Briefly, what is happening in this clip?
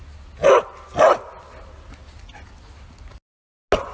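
Bearded collie barking hard and loud.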